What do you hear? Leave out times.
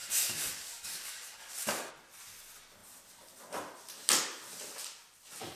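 Unboxing handling noises: white foam packing being pulled from a cardboard box and the plastic wrapping over the receiver being handled, giving a series of short scraping and rustling sounds.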